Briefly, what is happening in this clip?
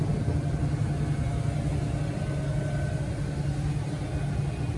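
Woodmaster two-spindle CNC copy shaper running with a steady machine hum.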